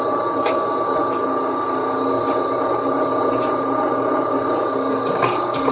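Steady hum and hiss, with a few faint taps of a steel spoon against the kadhai as spices are stirred into the thin mixture.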